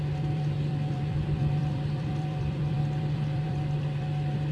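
Steady low machine hum, with faint higher steady tones above it.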